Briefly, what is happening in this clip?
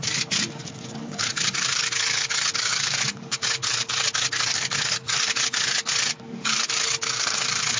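Hand sanding: the black stone top of a stainless steel ring rubbed against a sheet of sandpaper to smooth it, a scratchy rasp in runs of strokes broken by short pauses.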